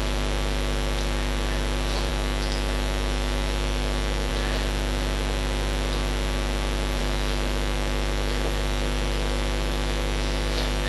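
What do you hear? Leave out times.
Steady electrical mains hum, with a few faint scattered ticks.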